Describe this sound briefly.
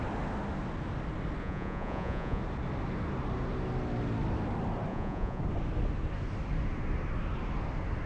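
Steady road and engine rumble of a car driving in traffic.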